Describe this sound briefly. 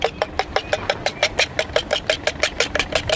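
Coil whisk beating eggs in a camping pot.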